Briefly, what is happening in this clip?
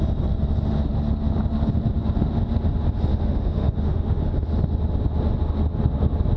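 Motorcycle engine running at a steady cruising speed of about 65 km/h, mixed with wind noise on the microphone.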